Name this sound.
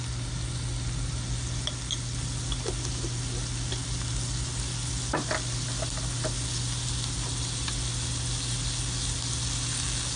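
frying pan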